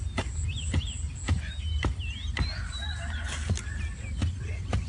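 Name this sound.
digging stick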